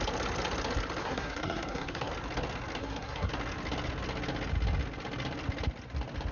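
Ford 1910 tractor's three-cylinder diesel engine running, heard up close, with a steady clatter.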